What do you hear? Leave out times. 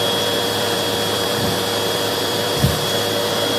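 Hoover vacuum cleaner running steadily through its hose nozzle, sucking up clumps of hair from carpet, with a steady whine over the suction noise. A few brief knocks come from the nozzle at the carpet.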